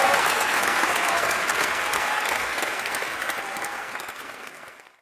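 Opera audience applauding, with a few calls heard over the clapping. The applause fades and cuts off abruptly about five seconds in.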